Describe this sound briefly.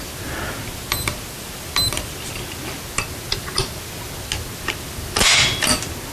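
Kalashnikov rifle being dry-fired for a trigger-pull measurement with a trigger gauge.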